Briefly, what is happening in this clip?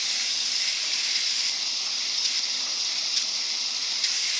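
Several small K'NEX electric motors spinning plastic gears, differentials and wheels together, a steady high whir.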